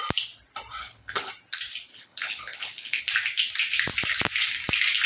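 Mustard seeds crackling and popping in hot oil, the sizzle thickening into a steady hiss from about halfway in, with sharp pops near the end.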